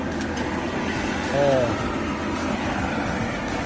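Propane torch burner running with a steady, even hiss while its flame singes the hair off a wild hog's hide. A man's short "er" is heard about one and a half seconds in.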